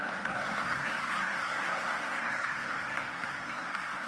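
Audience applauding, a dense, steady clapping that rises in at once and thins a little towards the end.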